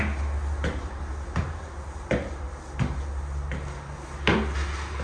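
Footsteps climbing hardwood stairs: a steady series of short knocks, about one step every three-quarters of a second, over a low steady hum.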